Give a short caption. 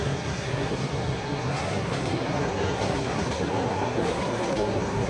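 Two DJ class diesel-electric locomotives with Caterpillar engines come out of a tunnel and pass close by hauling carriages.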